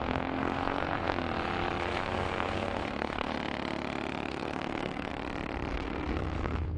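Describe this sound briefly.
Pre-war vintage motorcycle engines running and revving, the pitch rising and falling as they accelerate.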